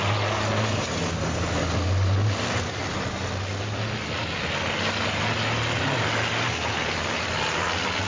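MAN racing truck diesel engines running on track: a steady low engine note under a wide hiss of noise, dipping a little in loudness about two seconds in.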